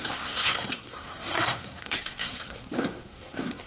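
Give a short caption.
Eating sounds: chewing and crunching of food, with irregular clicks and scrapes of a plastic spoon in a foam takeout box and the rustle of a paper napkin.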